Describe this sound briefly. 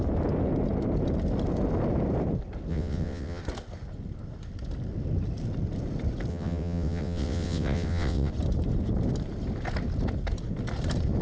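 Wind buffeting a helmet-mounted action camera's microphone during a fast downhill mountain bike descent, with tyres rolling over dirt and rocks and the full-suspension bike rattling in sharp clicks.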